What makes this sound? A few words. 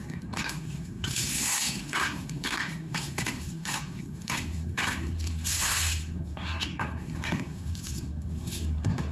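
mixing bowl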